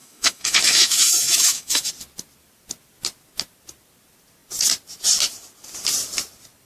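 A square sheet of origami paper rustling as its bottom edge is folded up to the centre crease, then a few sharp crackles and more rustling as fingers press the fold flat.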